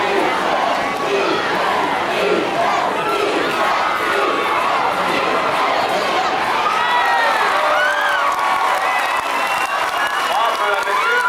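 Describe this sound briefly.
Football stadium crowd cheering and shouting during and after a play.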